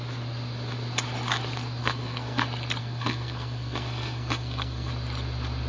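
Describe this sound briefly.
A person chewing a mouthful of food close to the microphone, with small crunchy clicks scattered throughout, over a steady low hum.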